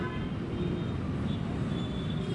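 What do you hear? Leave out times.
Road traffic noise with short, high-pitched tones coming and going over it.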